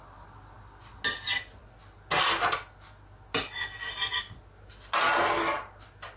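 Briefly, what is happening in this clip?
Dishes and metal cutlery clinking and clattering as they are handled and set down, in an irregular series of sharp knocks with a few longer rattling stretches.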